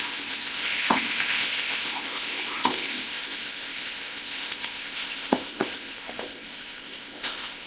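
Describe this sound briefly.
Sliced bamboo shoots sizzling as they are stir-fried in a frying pan, with a wooden spatula scraping and clicking against the pan now and then.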